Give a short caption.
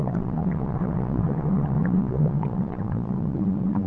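Underwater ambience: a steady low rumble with faint scattered crackles and clicks.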